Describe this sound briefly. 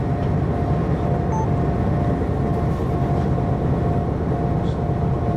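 Hino QKG-LV234N3 city bus driving: a steady diesel engine and road rumble.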